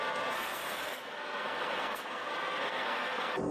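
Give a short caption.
Steady rushing rail noise of trains on the move, heard from the open doorway of a moving passenger coach as another train runs alongside.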